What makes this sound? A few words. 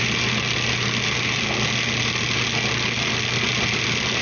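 hum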